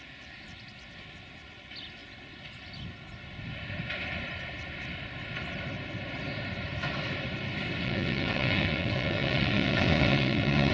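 Diesel engine of a DB Class 232 'Ludmilla' locomotive hauling a freight train, a steady deep drone with a rushing hiss that grows louder as the train approaches.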